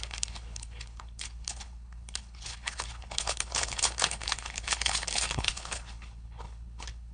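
Clear plastic packet crinkling as it is handled and opened, a run of irregular crackles.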